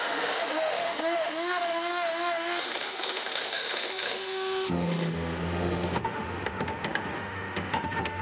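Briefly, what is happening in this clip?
Table-mounted electric router with a bearing-guided flush-trim bit routing a hole in thick plastic.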